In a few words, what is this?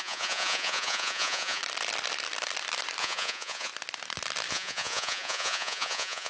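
fireworks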